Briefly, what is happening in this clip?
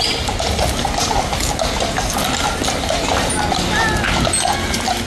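Horses' hooves clip-clopping on a hard road, an irregular run of hoof strikes from more than one horse walking.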